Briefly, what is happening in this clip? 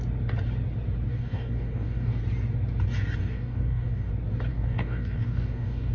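A metal spoon scraping and lightly clicking on a plate as black beans are pushed off into a bowl, a few faint strokes spread out over a steady low hum.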